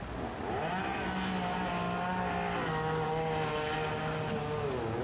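Chainsaw engine revving up about half a second in and running at high speed, its pitch dipping briefly and climbing again near the end.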